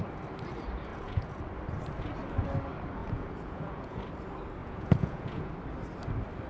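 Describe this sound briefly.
Outdoor football training-ground ambience: indistinct distant voices over a steady background hiss, broken by scattered short thuds.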